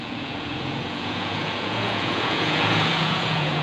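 Steady road-traffic rumble and hiss, building to its loudest about three seconds in and easing off near the end.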